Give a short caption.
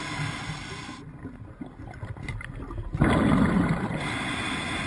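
A scuba diver breathing underwater through a regulator.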